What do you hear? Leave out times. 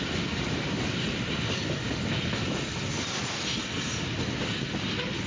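Freight train of covered goods wagons rolling past at close range: a steady, loud rumble and rattle of wagon wheels on the rails.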